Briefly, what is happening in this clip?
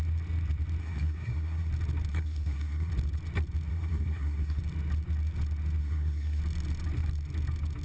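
Low, steady rumble of an off-road vehicle driving slowly along a rutted dirt trail, heard from on board.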